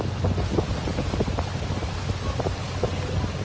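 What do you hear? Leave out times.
Wind rumbling and crackling on the microphone over the steady low hum of a boat's motor as the boat moves across open water.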